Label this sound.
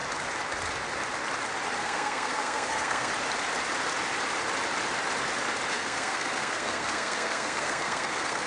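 audience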